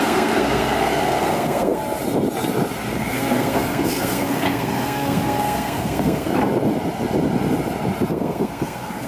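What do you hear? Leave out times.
Volvo crawler excavator's diesel engine running under load with its hydraulics working as it slews and digs soil. The engine note steps up and down again and again as the boom and bucket move, with occasional knocks.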